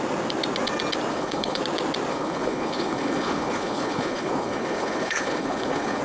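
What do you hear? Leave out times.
Whippet puppy moving about inside a nylon play tunnel.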